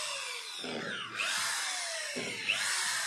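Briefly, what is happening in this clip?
Handheld electric drill running with its bit in the rubber lug sole of a shoe, in two long runs with a brief break between, its pitch falling again and again as it bites.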